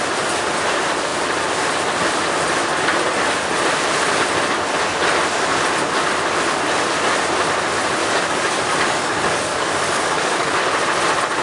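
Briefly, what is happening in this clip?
Steady clattering, rushing noise of a boat's diesel engine heard from on deck, mixed with wind and water noise.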